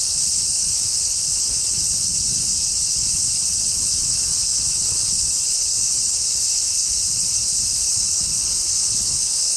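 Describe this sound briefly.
Summer cicadas droning in a steady, shrill, high-pitched chorus, with gusts of wind rumbling on the microphone underneath.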